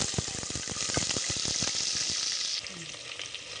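Sliced shallots and red chilli frying in hot oil in a pressure cooker, sizzling loudly with many small crackles. The sizzle eases somewhat about three seconds in.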